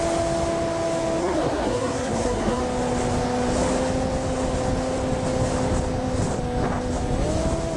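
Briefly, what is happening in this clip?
Electric motor and propeller of a Sweepwings Flinch FPV flying wing, heard from the onboard camera.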